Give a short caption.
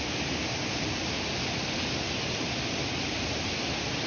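Water pouring over a long low weir and rushing across a flooded causeway.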